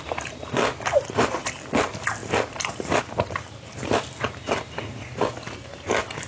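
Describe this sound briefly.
Close-miked chewing of curry and rice eaten by hand: many short wet mouth clicks and smacks.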